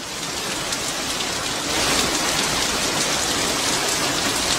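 Rain falling steadily on pavement, a continuous hiss with the patter of individual drops; it swells about two seconds in and eases back near the end.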